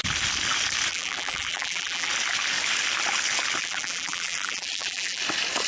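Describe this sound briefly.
Stone pestle pounding chilies in a stone mortar.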